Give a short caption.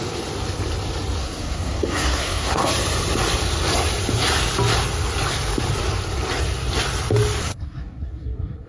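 A wooden spoon stirring a wet minced-meat and vegetable filling in a steel bowl: a steady wet mixing noise with a few sharp knocks of the spoon against the bowl.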